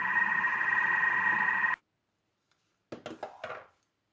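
Thermomix kitchen machine giving a loud, steady high tone with a second steady tone beneath it and a low hum, cut off abruptly about two seconds in. A few short clatters follow about a second later.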